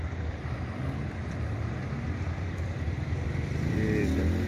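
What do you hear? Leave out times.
Steady city street traffic noise with low engine rumble.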